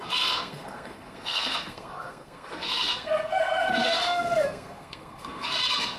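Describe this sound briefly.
Sojat × Hyderabadi cross goat kids bleating.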